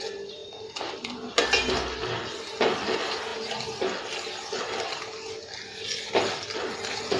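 Metal spoon stirring cooking jam in a stainless steel pot, scraping round the pot and clinking against its side now and then.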